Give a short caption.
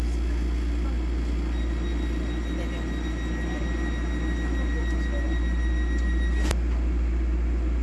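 Cabin noise inside a Taiwan Railways EMU3000 electric train: a loud, steady low rumble as the train moves slowly along the station platform.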